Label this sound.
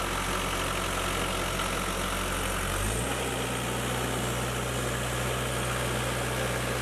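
skid steer engine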